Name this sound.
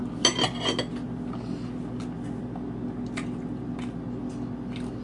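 eating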